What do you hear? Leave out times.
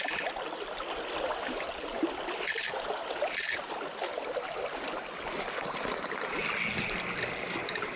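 Steady rush of river current, broken by several short, sharp ratcheting buzzes from the fishing reel as a hooked steelhead pulls line.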